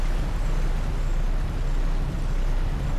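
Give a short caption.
Passenger ferry's engines running with a steady low drone under a wash of water and wind noise.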